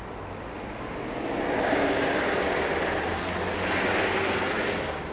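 City street traffic: cars driving through an intersection over a steady low rumble of engines. The tyre and engine noise swells as vehicles pass close, loudest in two waves in the middle, then eases off near the end.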